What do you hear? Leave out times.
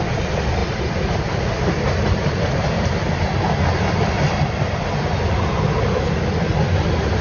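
Freight train cars (tank cars and covered hoppers) rolling past, with a steady noise of steel wheels running on the rails.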